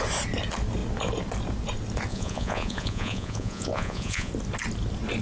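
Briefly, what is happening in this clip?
A person eating curry and rice by hand, close to the microphone: steady chewing and biting with many short wet clicks and the occasional crunch.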